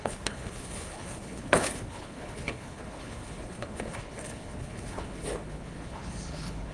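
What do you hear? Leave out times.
Small metal measuring spoons on a ring clinking and scraping as blue colorant powder is scooped from a plastic jar: a scattering of light clicks.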